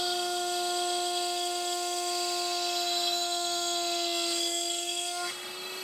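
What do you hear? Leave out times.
Router in a router table running at high speed with a steady whine, routing grooves in 9 mm plywood with a 10 mm bit.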